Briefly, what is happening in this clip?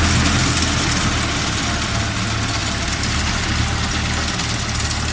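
Tractor engine running steadily as it drives a front-mounted wheat reaper through standing wheat.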